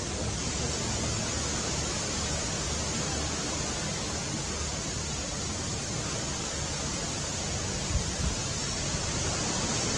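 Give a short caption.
Steady, even hiss of outdoor background noise.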